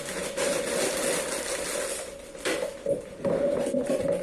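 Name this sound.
plastic bag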